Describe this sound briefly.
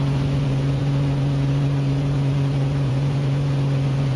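Cessna 185 Skywagon floatplane's piston engine and propeller droning steadily in flight, heard from inside the cabin.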